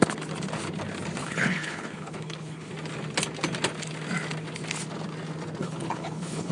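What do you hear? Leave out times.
Inside a car in a rainstorm: rain on the windshield and roof with a handful of sharp ticks of drops striking the glass, over the steady low hum of the car's running engine.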